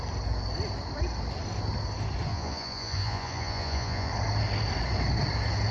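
Insects trilling steadily: a thin, continuous high drone with a faint pulsing above it, over a low rumble.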